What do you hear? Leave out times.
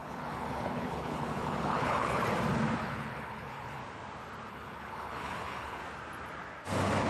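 Airliner engines during a landing.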